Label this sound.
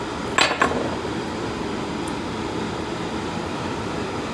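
metal clink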